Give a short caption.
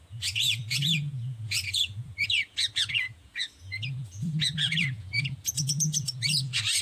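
Long-tailed shrike (cendet) singing: a fast, varied run of sharp, scratchy chattering notes and short calls packed closely together.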